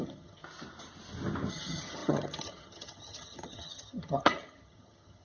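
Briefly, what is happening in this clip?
Light handling noises on a workbench: scattered knocks and rustles as a clamp meter is picked up and moved away.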